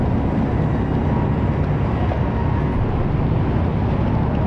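Steady low rumble of a watercraft engine idling as it comes in to the dock.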